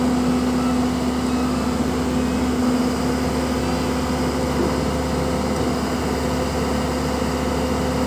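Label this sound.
concrete mixer engine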